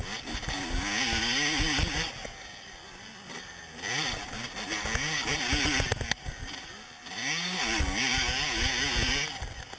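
Motocross bike engine revving hard on a dirt track, its pitch climbing and dropping over and over with three louder bursts of throttle, heard from a camera mounted over the handlebars.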